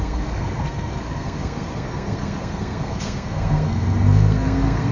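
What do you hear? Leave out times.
Tosa Kuroshio Railway 8000 series diesel railcar engine idling steadily.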